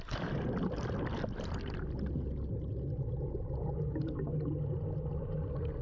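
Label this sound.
underwater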